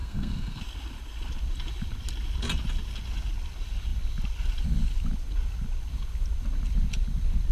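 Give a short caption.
Wind buffeting the microphone over water washing along the hull of a Sonata 7 sailing yacht, moving slowly in 6 to 7 knots of wind.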